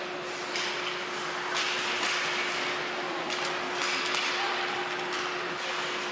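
Ice hockey play in a rink: sharp knocks of sticks and puck against ice and boards, with skate scrapes and crowd noise. A faint steady hum runs under it and stops near the end.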